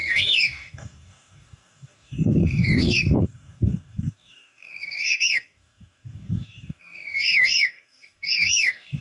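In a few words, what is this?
parrot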